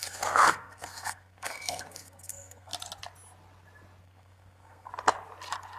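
Plastic packaging and a small cardboard box rustling and crinkling as they are handled, in several short bursts, the loudest about half a second in. A sharp click comes about five seconds in.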